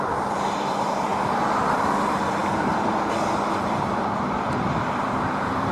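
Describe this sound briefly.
Steady rushing noise of a running engine and traffic with a constant low hum, mixed with the hiss of a fire hose's water stream hitting a burning car.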